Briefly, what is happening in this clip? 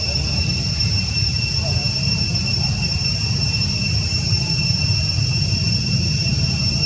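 Steady insect chorus: an unbroken high whine held at two pitches, over a constant low rumble.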